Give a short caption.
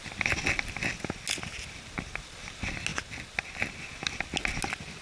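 Shallow river water sloshing and splashing around a landing net and wading legs, over the steady rush of the rapids. Irregular knocks and rustles come from the net and gear handling.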